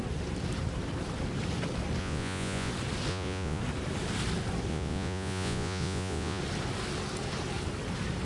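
Wind buffeting the microphone in a steady low rumble, over the wash of open water and boats.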